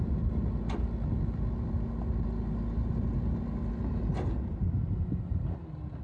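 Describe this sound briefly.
Rear loader garbage truck running as wheeled plastic trash carts are tipped into its hopper.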